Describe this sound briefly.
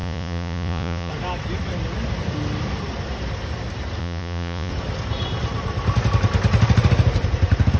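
A motor vehicle engine running with a steady low rumble.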